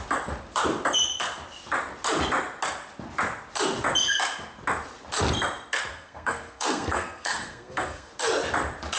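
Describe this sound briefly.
Table tennis rally.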